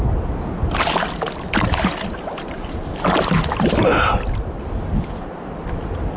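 Hooked smallmouth bass thrashing at the surface beside a kayak, making several splashes in quick succession over about three seconds as it is brought to hand.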